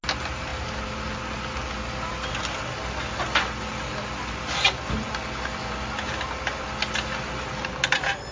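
Steady low rumble of an idling engine, with a few short clicks and knocks scattered through it.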